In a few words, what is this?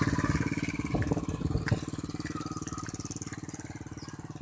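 motorcycle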